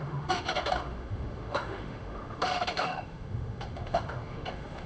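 Noodle bowls and utensils clinking and clattering in a few short bursts, the loudest about half a second in and again near three seconds.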